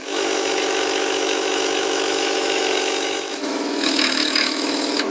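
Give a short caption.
Scroll saw running with a steady hum, its blade cutting through a thin wooden board for most of the stretch as a loud, buzzing cut that shifts a few times as the cut turns.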